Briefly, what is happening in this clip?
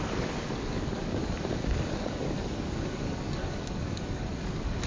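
Surf washing in over a cobble beach, with wind on the microphone.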